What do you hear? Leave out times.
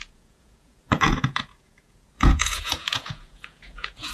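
Old wooden staves of a Frost King ice cream maker's tub being pried and knocked apart: a run of wooden knocks, cracks and scraping.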